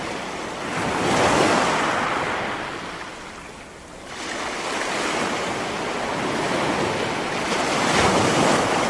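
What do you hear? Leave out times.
Sea waves breaking and washing up on a sandy beach.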